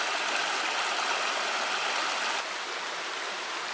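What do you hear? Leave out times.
Shallow stream running over stones and small cascades, a steady rush of water.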